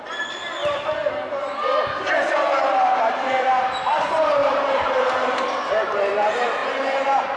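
Indoor volleyball rally in a large sports hall: sharp smacks of the ball being served and played, with short squeaks from players' shoes on the court over a steady crowd din.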